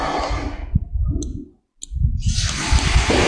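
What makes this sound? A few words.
microphone hiss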